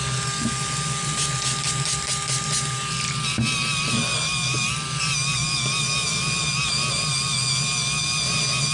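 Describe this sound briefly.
Battery-powered spinning facial cleansing brush running with a steady, high motor whine as it is worked over the forehead and along the hairline.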